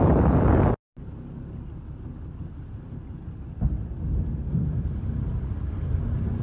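Small boat's outboard motor running, with wind buffeting the microphone. The sound cuts out briefly about half a second in and returns quieter, the motor still running, with a single knock about three and a half seconds in.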